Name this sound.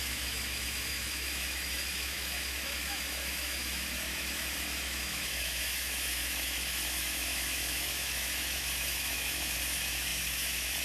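airplane engine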